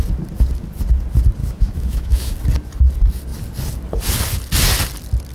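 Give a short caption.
Hands pressing and shaping soft cookie dough with quiet pats.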